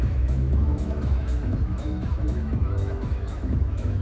infront ex-casino hause, Glavni trg, Maribor - saturday night